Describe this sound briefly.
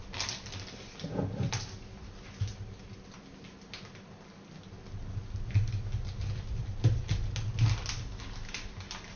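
Plastic sausage packaging crinkling and rustling as it is handled and cut open with a knife, with irregular clicks and a few dull knocks against the wooden worktop.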